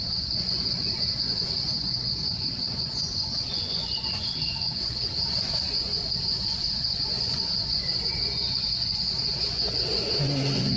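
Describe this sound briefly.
Steady chorus of insects in the forest, a continuous high, fast-fluttering trill.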